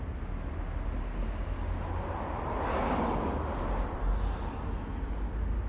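Steady low city rumble, with a vehicle passing by: its noise swells up over a couple of seconds, peaks in the middle and fades away again.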